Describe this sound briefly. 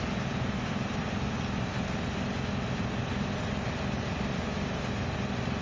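YGX2113 drum wood chipper running while it chips logs, together with the excavator's diesel engine feeding it: a loud, steady mechanical din.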